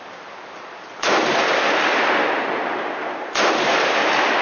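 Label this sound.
rifle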